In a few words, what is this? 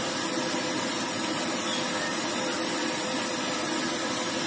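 gas burner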